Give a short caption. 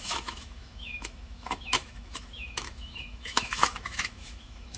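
Paper planner stickers being peeled off their sheet and pressed onto the pages with tweezers.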